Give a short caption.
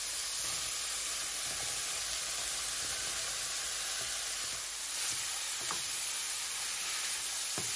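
Diced aubergine and courgette sizzling steadily in olive oil in a stainless steel frying pan, with a few light clicks from stirring.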